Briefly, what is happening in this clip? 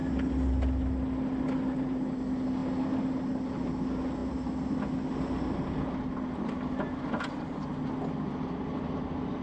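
Semi-truck engine running with a steady drone.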